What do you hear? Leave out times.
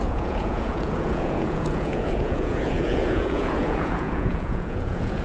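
Steady rumbling wind noise on the microphone of a camera carried on a moving mountain bike.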